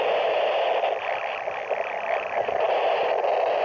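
Steady hiss-like noise, with faint voices in it.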